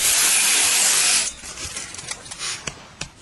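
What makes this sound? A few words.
crunch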